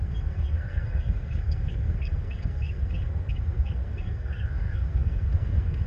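A bird on the tidal mudflats calling a short, high, arched note over and over, about three times a second, over a steady low rumble.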